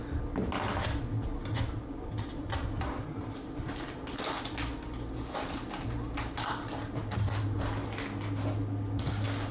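Hands handling a hard plastic trading-card holder and a cloth drawstring pouch on a tabletop: irregular clicks, taps and rustling, with a few sharper knocks.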